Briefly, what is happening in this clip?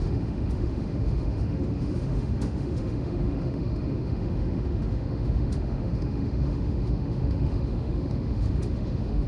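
Steady low rumble inside the cabin of an Airbus A321 airliner rolling and taxiing on the ground after landing, its jet engines at low thrust, with a faint steady high whine.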